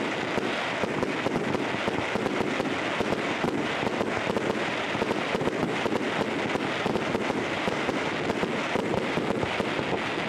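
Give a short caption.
Fireworks display.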